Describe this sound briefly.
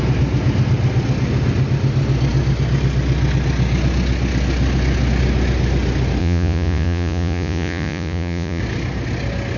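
Argo Bromo Anggrek long-distance passenger train departing and passing.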